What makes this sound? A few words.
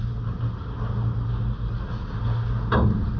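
dripping water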